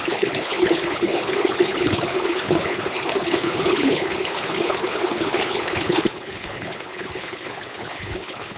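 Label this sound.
water stream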